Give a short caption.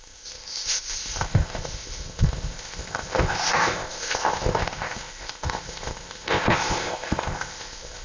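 Hands crushing and crumbling blocks of gym chalk: irregular dry crunching and crackling, with crumbs and powder falling back into a bin of crushed chalk. A few sharper, louder crunches stand out.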